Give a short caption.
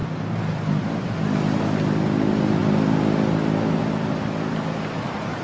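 Steady wash of surf on a pebble beach.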